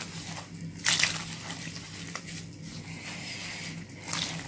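A hand rubbing and working flour and egg in a wooden bowl, giving faint rustling and crunching.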